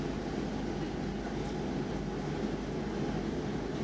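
Stockholm Metro C14 train running, heard from inside the passenger car: a steady, even running noise from the wheels on the rails and the car.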